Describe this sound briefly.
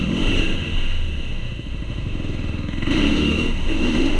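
2019 Kawasaki KX250 motocross bike's four-stroke single-cylinder engine revving up and easing off again and again as it is ridden hard over a dirt track, heard from on the bike.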